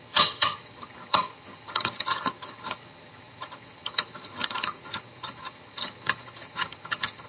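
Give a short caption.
Irregular light metallic clicks and ticks of a hook pick lifting the pins of a Schlage Everest lock cylinder under tension.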